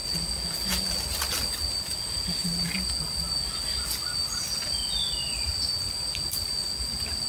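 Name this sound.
insects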